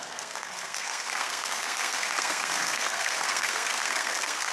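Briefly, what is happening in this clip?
Theatre audience applauding after a punchline.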